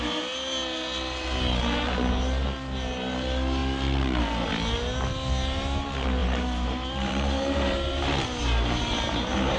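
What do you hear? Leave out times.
The OS 91HZ-R two-stroke nitro engine and Rotortech 700 rotor blades of a SAB Goblin Raw Nitro RC helicopter in aerobatic flight. The engine note wavers up and down continually as the blades' load changes through the manoeuvres.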